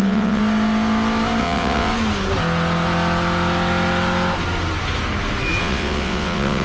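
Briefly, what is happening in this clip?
TVR Vixen race car's engine heard from inside the cockpit, pulling hard at full throttle. Its pitch climbs steadily.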